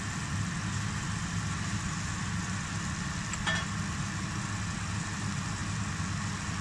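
Steady low mechanical hum with a faint even hiss, and a single brief click about three and a half seconds in.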